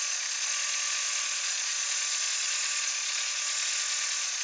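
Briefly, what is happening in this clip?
Ten-needle embroidery machine running a V-stitch around the edges of a hooped towel-and-flannel wipe.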